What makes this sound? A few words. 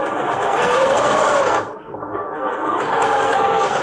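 sewing machine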